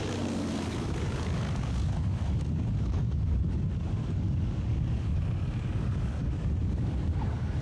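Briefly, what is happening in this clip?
Wind buffeting the microphone.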